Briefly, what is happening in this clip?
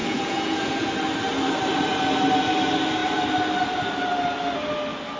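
Class 425/426 electric multiple unit pulling away: the electric drive whines in steady tones that slide slowly lower, over the running noise of the wheels on the track.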